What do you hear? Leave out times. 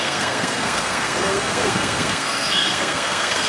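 Steady road traffic noise: the even hiss and rumble of vehicles passing on a city street.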